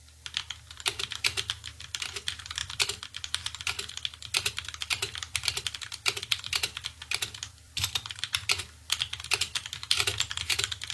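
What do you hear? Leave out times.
Typing on a stock, unmodded Feker Machinic 02 mechanical keyboard with Gateron Milky Yellow Pro linear switches.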